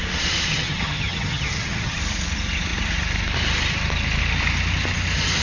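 Wind buffeting the microphone as a steady low rumble, with a soft rustle of wheat stalks and tall grass being brushed through on foot.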